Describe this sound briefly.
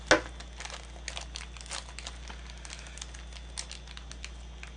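Crinkling and small clicks of hands handling Kre-O Micro Changers toy packaging and small plastic parts over a paper instruction sheet.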